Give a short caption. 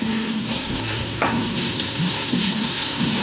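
Egg and chopped vegetables sizzling in a hot oiled nonstick pan while a wooden spatula stirs and scrambles them. A steady frying hiss runs throughout, with a few sharp scrapes of the spatula against the pan.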